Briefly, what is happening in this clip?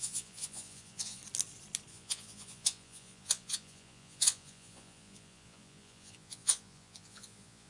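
Scattered sharp little clicks and crackles of paper and plastic being handled as a glue dot is peeled from its roll.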